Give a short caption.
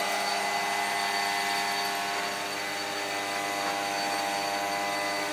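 Electric motor on a homemade tire-to-syngas rig running steadily: a constant machine whine made of several fixed tones over a hiss.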